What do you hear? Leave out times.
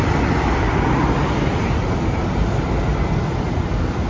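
Steady city road traffic: cars and a bus running past on a busy street.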